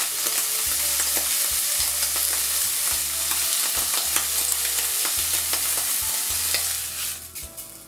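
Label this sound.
frying meat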